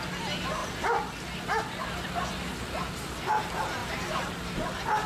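A dog barking in short, high calls, about five times at irregular intervals, over a steady low hum.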